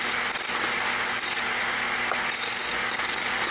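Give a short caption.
A paper wipe scrubbed back and forth over the solder side of a circuit board in short, irregular strokes, cleaning off flux residue after soldering, with a few light ticks.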